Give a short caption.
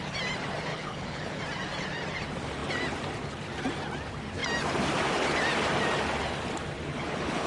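Seaside ambience.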